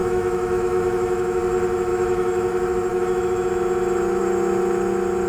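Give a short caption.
ZMR250 250-size quadcopter's four brushless motors and propellers whining in flight, close to the onboard camera.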